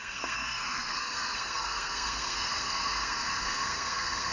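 Lampworking bench torch opened up from a tiny flame to a long, large one, its flame hissing steadily. The hiss swells within the first half second, then holds even.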